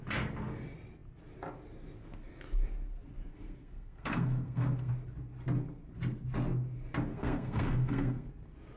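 A sharp click, then a run of knocks, scrapes and rubbing between about four and eight seconds in, as a computer case's side panel is worked loose and pulled off, a job the man calls 'hard as hell'.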